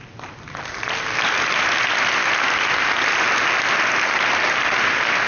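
Audience applause: a few scattered claps at first, swelling within about a second and a half into steady applause.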